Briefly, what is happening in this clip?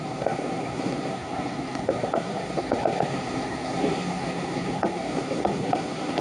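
Handling noise from a handheld camera being panned.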